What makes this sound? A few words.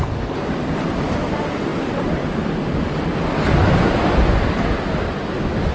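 ocean waves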